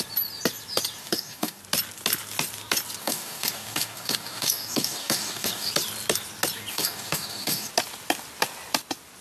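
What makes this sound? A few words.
digging tool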